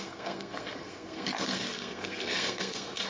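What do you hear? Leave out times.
Small plastic fingerboard ramp pieces being handled and set down on a tabletop: scattered sharp clicks and knocks.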